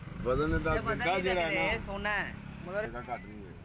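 Men talking in short bursts, with a brief pause in the middle, over a faint steady low hum.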